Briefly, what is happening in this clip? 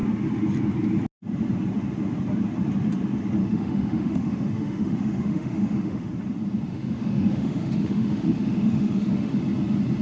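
Steady low rumble in the cabin of a Boeing 737 taxiing after landing.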